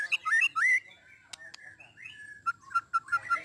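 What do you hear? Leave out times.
White-rumped shama singing: phrases of varied whistles sliding up and down, with short pauses between.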